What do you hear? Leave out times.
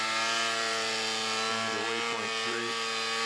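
V-Bat 3.0 RC tail-sitter VTOL model hovering.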